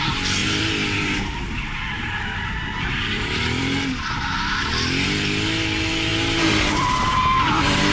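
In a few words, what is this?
car engine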